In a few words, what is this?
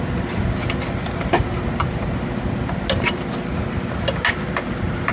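plastic clips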